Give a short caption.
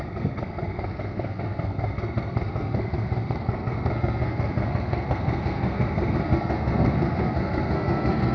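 GE U12 diesel-electric locomotive hauling a work train past: its diesel engine grows louder as it approaches, is loudest as it passes.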